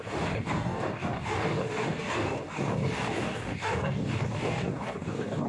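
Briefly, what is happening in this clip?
Passenger train running, heard from an open carriage window: wind buffeting the microphone over the rumble and irregular clatter of the carriage on the rails.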